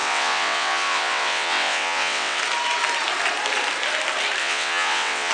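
Church congregation applauding steadily, with faint voices calling out.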